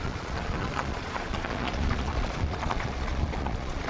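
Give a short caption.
Pickup truck engine running with a low rumble, under a steady crackling hiss scattered with small clicks.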